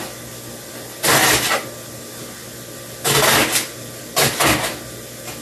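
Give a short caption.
Kitchen knife dicing cabbage on a cutting board.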